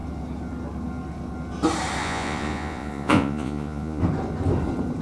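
Electric train standing at a station with its equipment humming steadily, and two sharp knocks about two and three seconds in as its sliding doors shut before departure.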